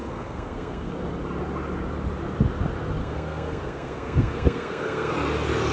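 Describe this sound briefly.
A motor vehicle passing by on the road.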